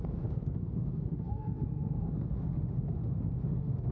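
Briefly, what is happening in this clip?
Thai longtail boat's four-cylinder turbo diesel engine running hard at speed with a steady, loud, low drone, and wind buffeting the microphone.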